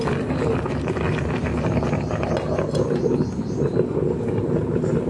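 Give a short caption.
Jackfruit pieces cooking in a hot non-stick pan.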